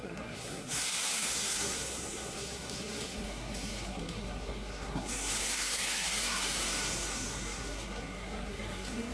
Ottignies-Louvain-la-Neuve, Belgium - Ottignies station
The Ottignies station on a saturday morning. Security guards discussing very quietly near the door, a woman lets the phone fall on the ground. Walking in the tunnel and on the platform. Train to Brussels arrives, I embark. Quiet discussions in the train, a person on the phone with a strong accent.